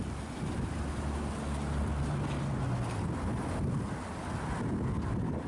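Strong wind gusting against the microphone: a loud, rumbling noise with a low hum for a second or so in the middle.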